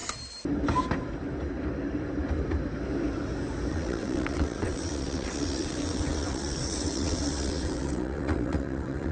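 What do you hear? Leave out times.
A passenger train on the 15-inch gauge Ravenglass & Eskdale Railway, heard from a carriage as it is hauled by a steam locomotive: a steady rumble with the clickety-clack of the wheels over the rail joints.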